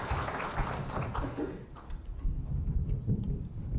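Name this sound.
applause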